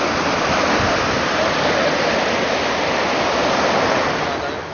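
Surf breaking on a sandy beach: a steady rush of water from a wave washing up the shore, fading away about four and a half seconds in.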